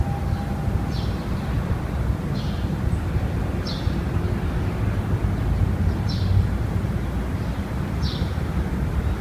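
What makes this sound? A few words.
bird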